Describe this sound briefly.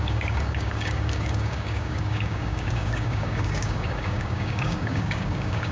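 An old beagle chewing chunks of raw cucumber and green pepper: scattered crunches and clicks of its teeth.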